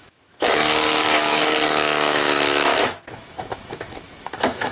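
Milwaukee Fuel impact driver hammering a hex-head lag bolt into dense stump wood. It starts just under a second in, runs steadily for about two and a half seconds, then stops, followed by a few faint clicks.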